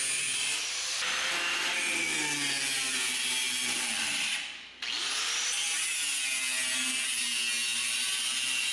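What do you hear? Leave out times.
A power tool working the truck's sheet-metal bodywork, running in long stretches with its pitch sagging and recovering under load.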